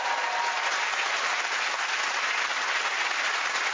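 Studio audience applauding steadily, a dense even clatter of many hands.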